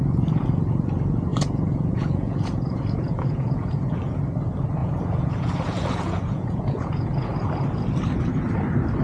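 Water splashing and sloshing as weeds and debris are pulled by hand out of a clogged culvert mouth in shallow canal water, with scattered small splashes and one larger splash about five and a half seconds in, over a steady low rumble.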